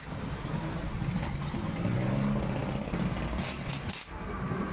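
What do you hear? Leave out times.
Steady rumble of road traffic.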